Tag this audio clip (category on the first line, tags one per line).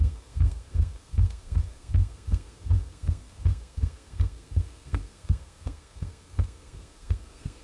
Sound effects > Objects / House appliances
rocking
periodic
field-recording